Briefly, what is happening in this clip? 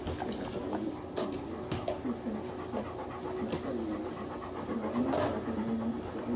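Bernese mountain dog panting close by, with a few sharp clicks.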